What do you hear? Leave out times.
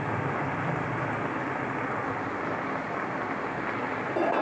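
Cookware sounds at a wok.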